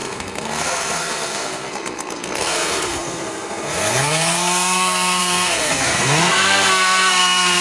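Two-stroke gas chainsaw carving into a log: running unevenly and lower for the first few seconds, then revved to full throttle about four seconds in, dropping off briefly around six seconds and revving up again as it cuts, spraying chips. The sound stops abruptly just before the end.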